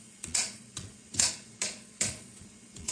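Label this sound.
slaps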